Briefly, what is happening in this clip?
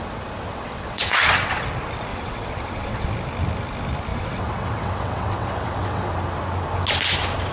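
Three shots from a .22LR rifle firing Remington Yellow Jacket high-velocity rounds.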